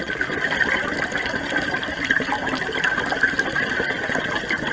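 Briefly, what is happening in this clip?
Underwater water noise.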